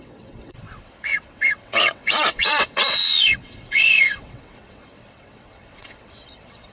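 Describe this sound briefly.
Blue-footed boobies calling during a sky-pointing courtship display.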